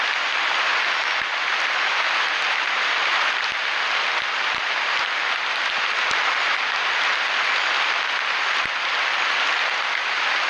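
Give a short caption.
Rainforest ambience from trail-camera microphones.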